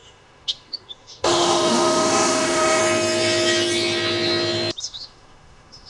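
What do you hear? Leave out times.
JET jointer-planer running with a steady hum.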